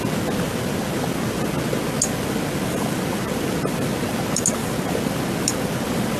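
Computer mouse clicks, about six in all: one on its own, then a quick pair, then three more spaced out, over near-silent room tone.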